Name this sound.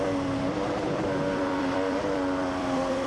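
boat motor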